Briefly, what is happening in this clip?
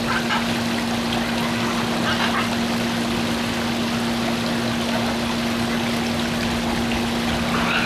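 Tiered stone garden fountain with water spilling and trickling steadily over its scalloped bowls, under a steady low hum. A few brief sharp sounds cut in over the water.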